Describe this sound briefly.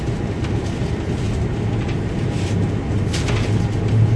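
Steady low cabin hum of an Airbus A330-300 taxiing, its Rolls-Royce Trent 700 engines at low power, with scattered soft knocks as the wheels roll over the taxiway.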